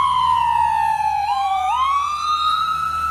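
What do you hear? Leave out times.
Emergency vehicle siren wailing, its pitch sweeping slowly down and up over a low engine rumble.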